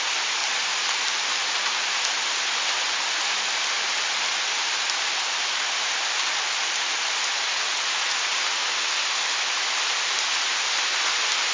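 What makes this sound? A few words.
rain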